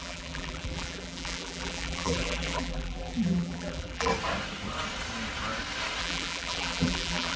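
Glass noodles and vegetables sizzling in oil in a wok as they are stirred and tossed with a spatula, with two sharp knocks against the pan about two and a half and four and a half seconds in. The sizzle drops away shortly before the end.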